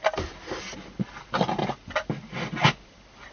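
Rummaging through a box of small plastic toy parts: scattered clicks, rattles and rustles as pieces are moved about, with a short whine that bends in pitch near the end.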